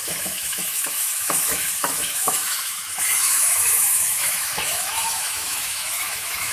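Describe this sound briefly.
Boneless chicken with chopped onion and garlic-ginger paste sizzling in hot oil in a pan, stirred with a spatula that knocks against the pan now and then.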